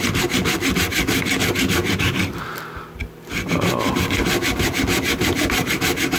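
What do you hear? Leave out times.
Small hand saw cutting through the hard plastic case of a power adapter along its seam, in quick, even back-and-forth strokes.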